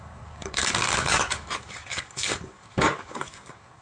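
A deck of oracle cards being shuffled by hand: a dense, rapid flutter of cards about a second in, then a few lighter taps and one sharp snap of the cards about three seconds in.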